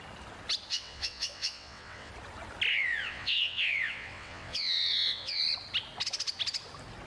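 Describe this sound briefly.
Small songbird singing sharp, rapid chirping phrases: quick downward-slurred notes repeated in runs.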